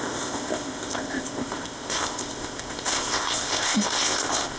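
Plastic wrapping around a book crinkling and rustling in short bursts as it is being opened by hand, faint at first and busier from about three seconds in.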